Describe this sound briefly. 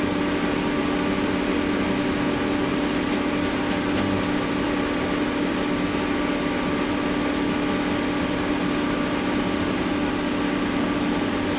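Grove GMK 165 mobile crane running: a steady engine drone with a constant hum that holds unchanged throughout.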